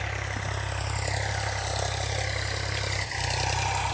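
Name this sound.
tractor engine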